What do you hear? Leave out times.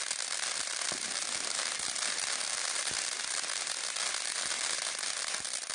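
Ground fountain firework spraying sparks: a steady hiss packed with rapid crackling pops, running without a break.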